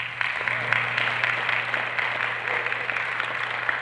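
Audience applause, many people clapping at once, breaking out suddenly just after the start and holding dense and steady.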